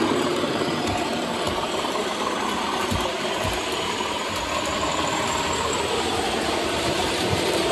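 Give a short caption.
OO-gauge model trains running around a layout: a steady rattle and hum of wheels on the track and small motors, with scattered clicks.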